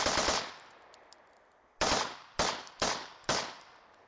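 Pistol fire: a rapid string of shots that stops about half a second in, then four single shots spaced about half a second apart in the second half.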